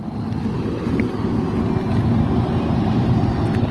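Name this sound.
wind noise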